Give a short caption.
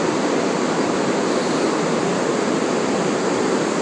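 Steady, even rush of flowing river water, with a faint high hiss above it.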